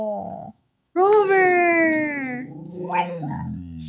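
Siberian husky 'talking' back to the command to roll over instead of doing it: a short howling whine that slides down in pitch, then a longer one about a second in, trailing off lower and rougher near the end.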